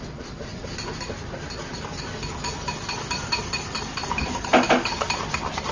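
Metal wire whisk beating flour and water in a ceramic bowl, clinking rapidly against the bowl's sides. The clinks come quicker and louder in the second half as the slurry is whisked smooth of lumps.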